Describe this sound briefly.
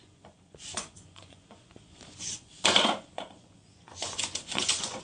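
Plastic ball rattling and rolling around inside a circular cat track toy as a pug puppy noses at it, heard as irregular bursts of clatter and clicks.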